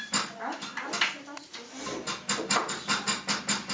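Girls' voices chattering in a room, mixed with frequent small clicks and knocks from work at the table and looms.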